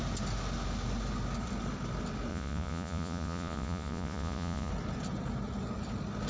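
Steady engine and road noise of a motor vehicle driving along, heard from inside the cabin, with a few faint clicks or rattles.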